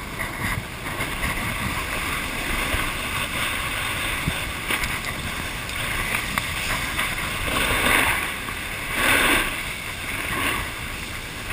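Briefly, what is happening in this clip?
Snowboard sliding down a groomed slope: the base and edges scraping over packed snow in a steady hiss.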